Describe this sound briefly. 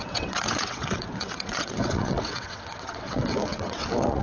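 Bicycle being ridden over city pavement: mechanical clicking and rattling from the bike, with scattered sharp knocks from bumps.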